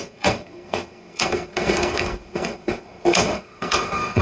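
National (Panasonic) VHS VCR's tape mechanism loading and threading a cassette: a series of sharp mechanical clicks and clacks with a short motor whir in the middle. Near the end a steady whine sets in as the tape starts to play.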